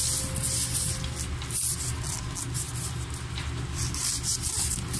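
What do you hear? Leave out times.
Kitchen knife slitting the packing tape along the seam of a cardboard box: a run of irregular scraping strokes of the blade on tape and cardboard.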